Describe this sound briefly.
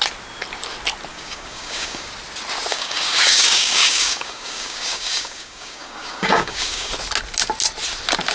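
Sharp plastic clicks and snaps from handling a Klarus CL2 folding camp light: its light panels being swung out and its button pressed.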